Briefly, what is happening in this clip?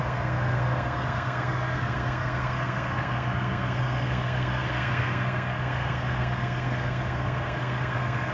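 Deutz-Fahr combine harvester running steadily while harvesting oilseed rape: a constant low engine drone with steady machinery whines over a wash of noise, easing off slightly as it moves away.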